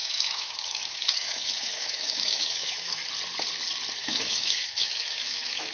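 Tap water running onto cut potato strips in a plastic colander over a steel sink: a steady splashing hiss, with a few light clicks as the strips are turned by hand.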